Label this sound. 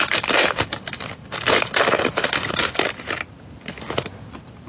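foil wrapper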